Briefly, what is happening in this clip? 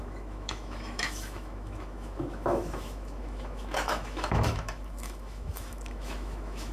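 Spoon and fork clinking and scraping against plates while someone eats: irregular light clicks and knocks.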